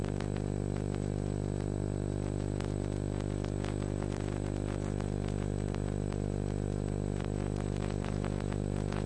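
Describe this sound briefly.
Steady electrical hum with many overtones, unchanging throughout, with faint crackle.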